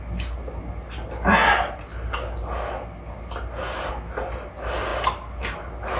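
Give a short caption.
A person eating, with short irregular mouth noises: chewing, slurping and breaths.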